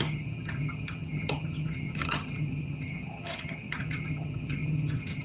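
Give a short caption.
A calico cat chewing dry kibble: faint, irregular crunches as the pellets break between her teeth, under a faint steady high-pitched tone.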